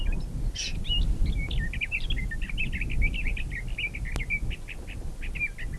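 Many small birds chirping continuously in a dense chorus of short, quick notes, over a low, uneven rumble. A single sharp click comes about four seconds in.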